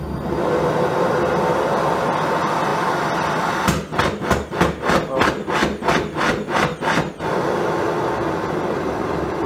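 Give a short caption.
Small air-fed micro burner running with a steady hiss.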